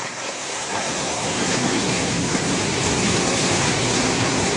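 Ocean surf: a breaking wave's whitewater rushing in through shallow water, swelling about a second in and easing off near the end.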